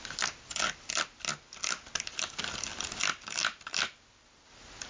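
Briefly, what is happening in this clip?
Small plastic spoon clicking and scraping against a plastic candy-kit tray in quick, irregular taps while stirring a paste in one of its wells.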